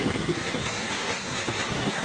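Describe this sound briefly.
Heavy rain pouring down in strong wind, a loud, steady hiss, with gusts rumbling on the microphone a few times.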